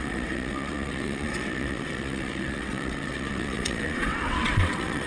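Steady, muffled background noise of a large indoor hall, heard through a helmet-mounted camera, with a few faint clicks about four seconds in and a short dull thump near the end.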